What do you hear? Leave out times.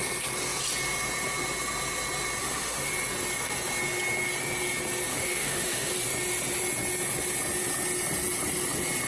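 Sanwa MKS 200S label counting and rewinding machine running, its winding-shaft motor giving a steady hum and a high whine as the label strip winds from reel to reel.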